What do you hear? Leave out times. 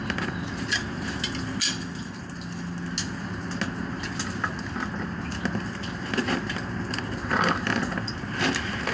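Metal hand tools clicking and knocking against a threaded metal fitting as an adjustable wrench is fitted and turned to tighten it in a peripheral pump's outlet.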